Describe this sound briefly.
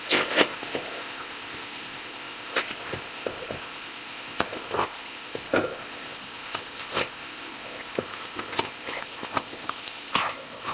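Trading cards and paper stickers handled by hand.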